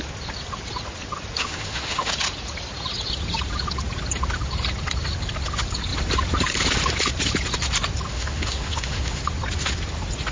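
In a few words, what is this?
water trickle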